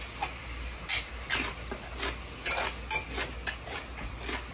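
Meal-table eating sounds: chopsticks and a spoon clicking and clinking against dishes and bowls, with chewing. There are a few sharp, irregular clicks, the loudest about a second in and around three seconds in.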